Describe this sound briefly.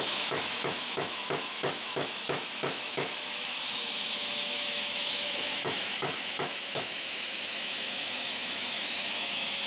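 Hammer blows on steel, driving a bushing into the centre of a disc harrow hub seal.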